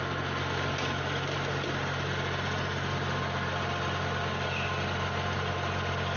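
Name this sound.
tractor engine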